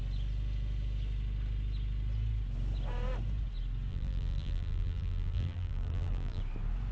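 Honda Civic Si's K24A four-cylinder engine idling steadily while it warms up after a hard cold start in sub-freezing cold.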